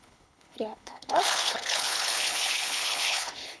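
Domestic knitting machine carriage pushed once across the needle bed, knitting a row: a steady sliding and rattling rush that lasts about two seconds and stops abruptly.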